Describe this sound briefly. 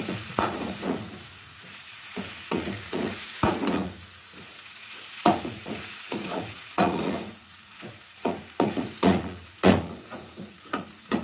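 Metal spatula scraping and clacking irregularly against a steel kadai as penne pasta is stirred into a masala mixture, over a steady sizzle of frying.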